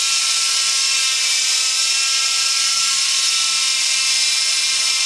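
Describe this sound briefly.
Walkera 4#1 radio-controlled model helicopter's electric motor and rotors whining steadily, the pitch wavering slightly.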